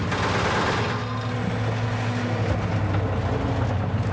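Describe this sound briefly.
Skid steer loader engine running steadily while its hydraulically driven Sweepster hopper broom, with nylon-and-wire brushes, sweeps gravel off asphalt.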